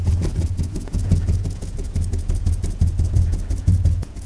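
A paintbrush stippling epoxy resin into biaxial glass fabric on a GRP hull panel: rapid, close-spaced ticking dabs with low knocks as the brush is pressed hard to compact the glass and drive out air.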